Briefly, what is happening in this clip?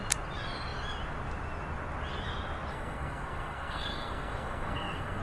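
Short bird calls, scattered throughout, over a steady low rumbling background.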